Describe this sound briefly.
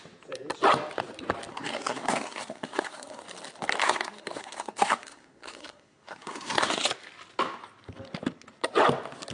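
Clear plastic wrap crinkling and tearing in irregular bursts as trading-card packs are unwrapped by hand.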